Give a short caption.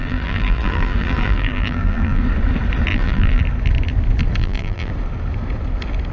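GoPro Hero 8 sliding along a taut jute twine line.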